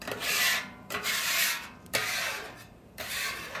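Hand scraper dragged across the oily steel cooktop of a Blackstone griddle in three long strokes, each just under a second, scraping grease and food residue toward the back to clean it after cooking.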